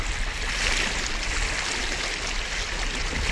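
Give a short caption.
Muddy floodwater sloshing and swishing around someone wading through it, over a steady low rumble.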